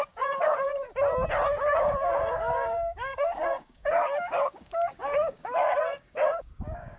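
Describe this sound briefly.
Several hunting hounds baying and howling together on a rabbit's scent trail, the calls overlapping almost without a break.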